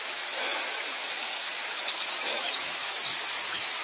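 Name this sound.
creek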